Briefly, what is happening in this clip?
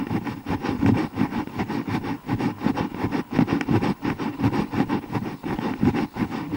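Steady rumbling and bumping handling noise from a handheld YI 4K+ action camera jostled in the hand of a jogging runner, with footfalls mixed in.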